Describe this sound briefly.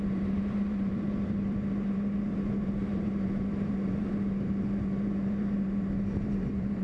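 Motorcycle engine running at a steady cruise on the open road, one constant engine note with wind rush over the microphone.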